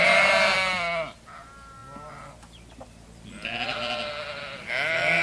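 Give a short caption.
Sheep bleating.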